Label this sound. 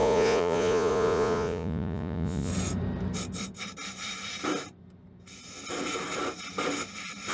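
vacuum, compressed air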